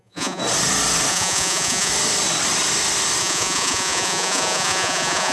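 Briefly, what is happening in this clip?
DeWalt cordless drill spinning a bimetal hole saw, cutting the handle bore through a wooden door.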